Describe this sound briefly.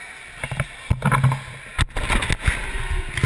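Handling noise on a handheld action camera's microphone: rubbing and scraping as the camera is turned around, with four sharp knocks.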